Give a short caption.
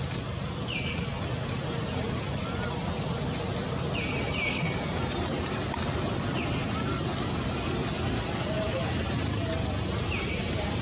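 Steady high-pitched drone of insects, cicadas or crickets, in a tree canopy.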